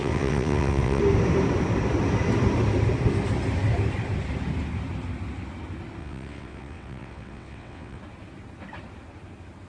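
Sydney Trains Waratah electric train passing a platform: a steady running rumble with a thin high whine. It fades away over the second half as the train pulls off into the distance.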